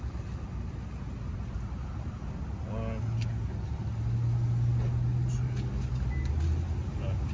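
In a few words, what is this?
car engine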